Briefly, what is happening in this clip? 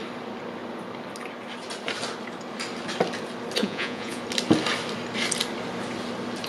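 Close-miked chewing and mouth sounds of someone eating a sub sandwich.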